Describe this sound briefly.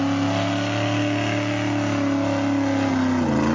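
Chevy Blazer mega truck's engine revving hard under load while churning through deep mud.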